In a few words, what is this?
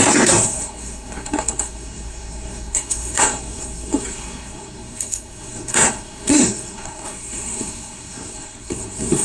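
sewing machine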